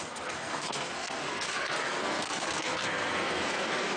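Footsteps crunching over debris and dry twigs: a scattered series of sharp snaps and crackles, bunched about two-thirds of the way through, over a steady background hiss.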